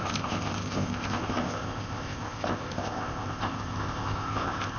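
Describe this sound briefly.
Wind buffeting the microphone: a steady rumbling rush, with a few sharp clicks scattered through it.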